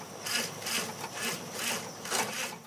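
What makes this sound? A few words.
jeep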